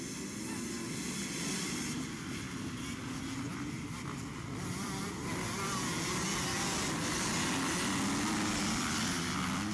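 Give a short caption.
A large pack of dirt bikes launching together from a race start, many engines revving hard and accelerating past at once. Loud, and dense with overlapping engine notes.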